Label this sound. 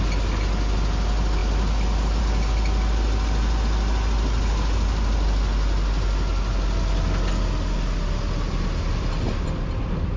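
jeep engine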